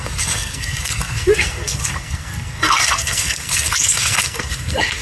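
Baby long-tailed macaque squealing in a few short, high squeaks. The sharpest is a quick rising squeal about three and a half seconds in.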